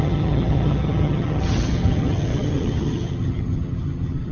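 Class 91 electric locomotive standing with a steady equipment hum. About one and a half seconds in, a sudden loud hiss of air being released, which eases off and stops a second or two later.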